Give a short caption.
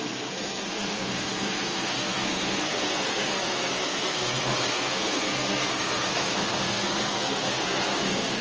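Hornby Dublo 2-6-4 tank locomotive and its freight wagons running on three-rail tinplate track: a steady rattling rumble of wheels on the rails, with a faint motor hum.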